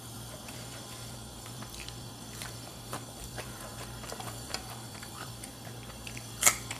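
Close-up eating sounds: chewing with many small clicks, then two sharp crunches near the end as a raw green chili is bitten into. A steady low hum runs underneath.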